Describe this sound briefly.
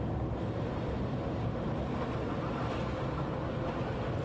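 Train running at speed along the track, heard from the driver's cab: a steady low rumble with a faint steady hum and an occasional faint tick.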